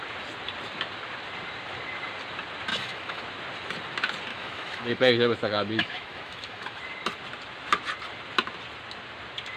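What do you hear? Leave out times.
Metal spoons and forks clinking and scraping against plates and bowls during a meal, in short scattered clicks over a steady background hiss.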